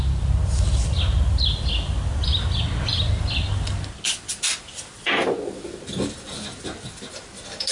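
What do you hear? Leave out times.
Tool work on a rusty saw: after a low hum comes a long run of short, sharp knocks and scrapes.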